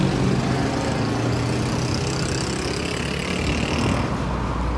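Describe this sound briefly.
Road traffic passing close by: cars and motorcycles driving past on a multi-lane road.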